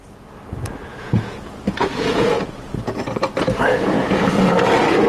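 Handling and movement noise as the amplifier is turned round on the bench to show its back: rustling and scraping with a few light knocks, busier in the second half.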